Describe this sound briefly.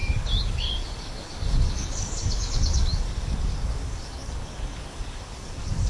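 Outdoor ambience: an insect trilling steadily in a high, finely pulsing band.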